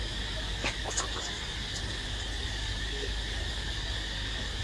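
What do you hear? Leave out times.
Steady drone of insects in the trees.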